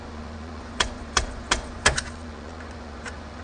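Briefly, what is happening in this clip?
Screwdriver clicking against the metal of a C6 Corvette's parking-brake adjuster wheel as it is worked to make the wheel turn. The wheel is stiff with caked brake dust.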